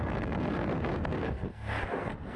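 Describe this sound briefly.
Small propeller aircraft's engine droning steadily inside the cabin with the jump door open.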